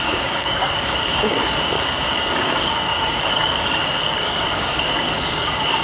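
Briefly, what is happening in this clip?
Water running through and over a beaver dam of sticks in a ditch, under a steady high-pitched chorus of spring frogs.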